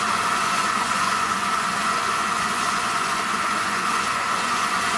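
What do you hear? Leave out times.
Electric vegetable chopper's motor, rated about 400 watts, running steadily with a constant whine.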